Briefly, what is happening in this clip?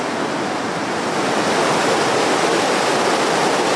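Steady rush of a swift river running over rocks and riffles.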